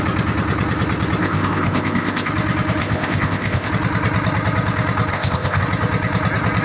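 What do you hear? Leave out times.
An engine running steadily at an unchanging speed, with a fast, even pulse.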